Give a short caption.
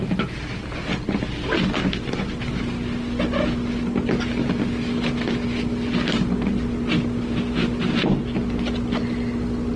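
A paper towel roll being stuffed into an empty plastic Clorox wipes canister: rustling paper with scattered knocks and clicks of the plastic tub.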